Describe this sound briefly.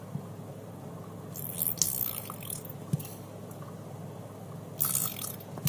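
Plastic bottles squeezed and handled while liquids are dispensed into a plastic squeeze bottle: a few short bursts of plastic and squirting noise.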